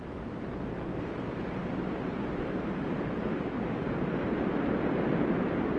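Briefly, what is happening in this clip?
Surf washing on a beach: a steady rushing noise that slowly swells louder.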